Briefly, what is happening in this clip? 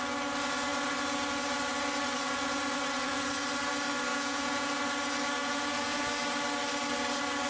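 DJI F550 hexacopter's six electric motors and propellers droning steadily in flight, heard from the camera it carries. The pitch of the drone shifts slightly several times as the motors change speed, over a constant thin high whine.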